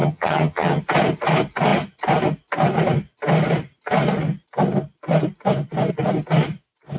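Food processor pulsed in quick short bursts, about two to three a second, the blade chopping and mixing a thick granola mixture of ground nuts, oats and fruit paste until it starts to clump into a ball. The pulses space out near the end.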